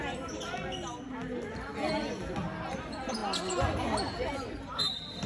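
Basketball game sounds in a gymnasium: a ball bouncing on the hardwood court, with players' and spectators' voices echoing in the hall.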